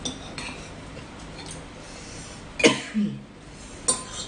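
A person coughing twice, about two and a half seconds in and again at the end, over light clinks of spoons against bowls.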